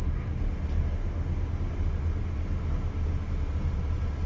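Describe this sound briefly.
Steady low rumble heard from inside a passenger train carriage while the train is running.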